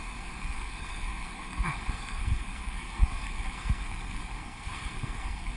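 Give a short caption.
Handling noise on a body-worn camera.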